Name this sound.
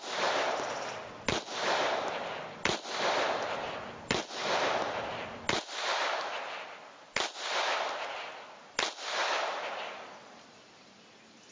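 pistol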